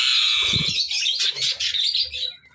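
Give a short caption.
A flock of budgerigars chattering and warbling.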